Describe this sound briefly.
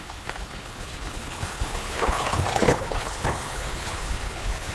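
Thin strips of raw sirloin going into a hot frying pan and starting to sizzle: a steady frying hiss with scattered crackles and light knocks.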